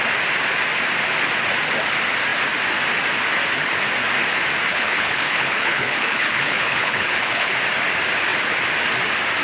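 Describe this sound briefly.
Pea-sized hail and rain pelting a metal carport roof overhead: a loud, steady, dense patter with no let-up.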